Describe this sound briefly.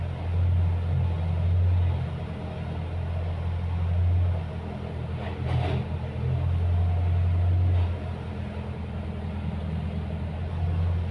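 A low rumble that keeps swelling and easing.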